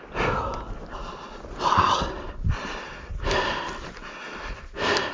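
A man breathing hard, out of breath: four heavy breaths, about one every second and a half.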